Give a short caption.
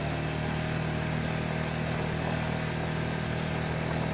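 ATV (quad bike) engine running steadily under way at a fairly constant speed.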